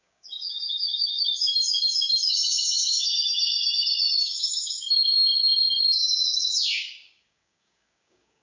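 Young goldfinch mule (goldfinch × canary hybrid) singing one continuous phrase of about seven seconds. It is a rapid run of high twittering notes with a few held notes near the end, closing on a sharp falling sweep.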